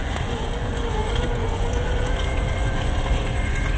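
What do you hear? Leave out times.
The stock 540 brushed electric motor and gear drive of a CrossRC XT4 RC crawler truck whining, its pitch wavering with the throttle, over the crackle of tyres rolling on dry leaves.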